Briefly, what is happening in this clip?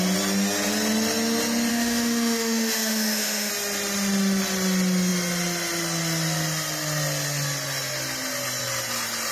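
Washing machine universal motor running unloaded on a speed controller, a loud steady whine.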